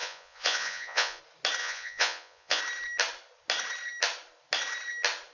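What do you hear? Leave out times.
MPGUN mesotherapy injector gun firing into the cheek.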